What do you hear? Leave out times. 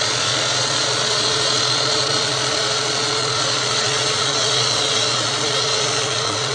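Laser engraver marking a steel 1911 pistol slide: a steady high hiss and buzz from the beam working the metal over the machine's constant low hum.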